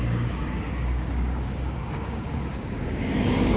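A car passing close by on the street, its engine and tyre noise swelling to a peak near the end.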